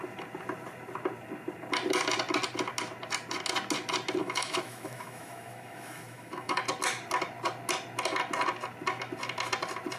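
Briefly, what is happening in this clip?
Light metallic clicking and rattling from a swivel caster's steel mounting plate and its bolts being handled while the bolts are threaded in by hand. It comes in three spells of quick clicks.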